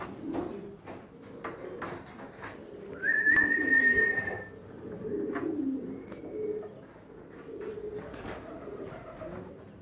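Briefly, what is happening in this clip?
Several domestic pigeons cooing over and over, with scattered short clicks.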